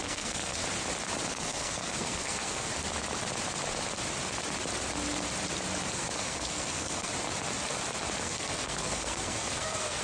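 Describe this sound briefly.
Steady rain falling on a creek's surface and wet ground, a dense patter of drops. A few faint short chirps sound through it.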